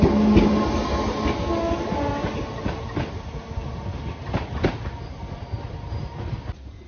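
Merseyrail electric multiple unit running past close by and away, its wheels clicking over the rail joints, the sound fading as it goes.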